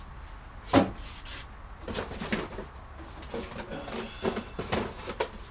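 A sharp knock, another about a second later, then a run of lighter clicks, taps and rustling: objects being handled, shifted and set down.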